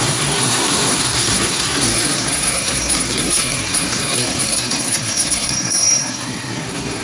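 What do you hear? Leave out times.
Tinplate O-scale model trains running on metal track: a steady rumbling clatter of wheels and motors.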